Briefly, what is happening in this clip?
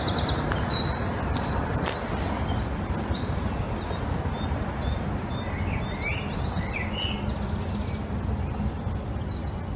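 Several wild songbirds singing: repeated high trills and chirps, some close and some farther off, over a steady low rumble.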